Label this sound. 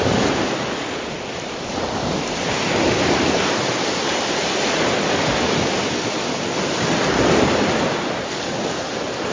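ocean waves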